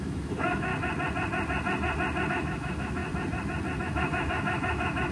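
A short high-pitched clip looped in a fast, even stutter, repeating many times a second, played from a TV's speaker across a small room. It starts about half a second in and keeps going.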